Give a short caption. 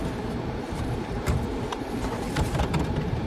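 Irregular light clicks and metallic clinks over a steady low hum.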